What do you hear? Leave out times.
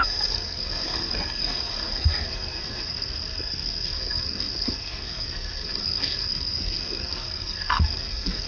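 Steady high-pitched drone of insects calling, over a low rumble.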